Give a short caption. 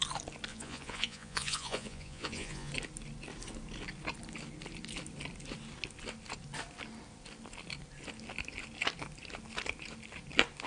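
Close-miked chewing and biting of barbecue pork rib meat, with irregular sharp wet mouth clicks and crunches.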